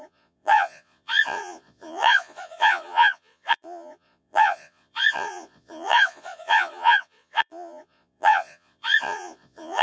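A dog barking over and over in quick runs of two or three sharp barks, with a sharp click twice.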